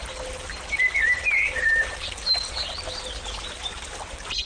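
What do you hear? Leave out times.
Birds chirping.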